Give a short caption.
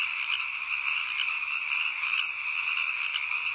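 A steady, dense chorus of calling frogs, a fast even pulsing that runs on without a break.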